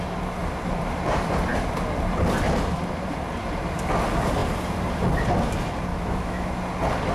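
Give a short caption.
Running noise of an RA2 diesel railbus heard from inside: a steady engine drone under the rumble and irregular knocks of the wheels on the rails.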